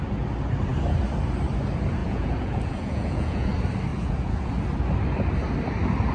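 Steady low outdoor rumble of wind on the microphone mixed with street traffic.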